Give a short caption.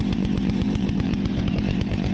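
Stihl chainsaw running at high revs as it cuts into the thick-barked trunk of a shagbark hickory.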